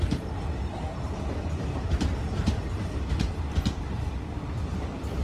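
Passenger coaches of an express train passing on the track: a steady low rumble of wheels on rail, with repeated sharp clicks as the wheels cross rail joints.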